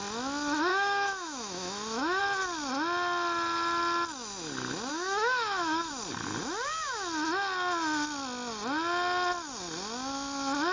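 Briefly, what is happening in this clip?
Air die grinder with a small abrasive disc grinding the tooth edges of a Harley four-speed transmission gear to give them a radius. Its high whine dips in pitch each time the disc is pressed onto a tooth and recovers between passes, many times over.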